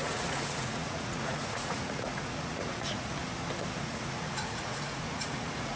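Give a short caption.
Large pot of anchovy broth at a rolling boil, a steady bubbling hiss.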